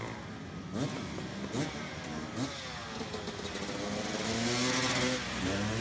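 Enduro dirt bike engines revving as the bikes ride up the street and pass close by. The pitch rises and falls with the throttle, and the nearest bike is loudest about four to five seconds in.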